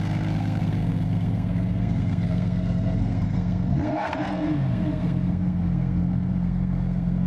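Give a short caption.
Lamborghini Huracán's V10 idling steadily.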